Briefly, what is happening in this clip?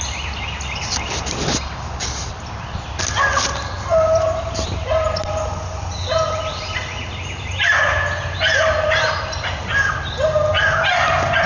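Beagles baying as they run a rabbit's scent trail.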